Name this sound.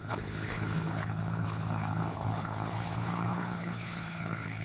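dirt bike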